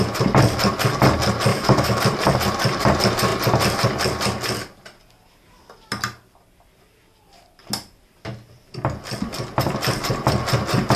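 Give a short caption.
Singer 201K hand-crank sewing machine stitching through leather.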